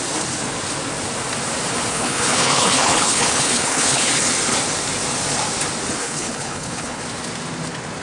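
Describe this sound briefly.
Small cage birds such as canaries at a seed tray.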